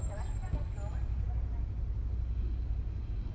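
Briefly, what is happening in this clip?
City street ambience: a steady low rumble of traffic, with snatches of indistinct talk from people a few times.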